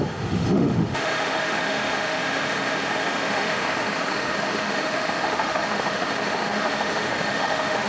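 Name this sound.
helicopter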